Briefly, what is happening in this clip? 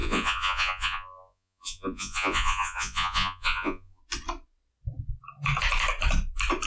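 Fast typing on a computer keyboard.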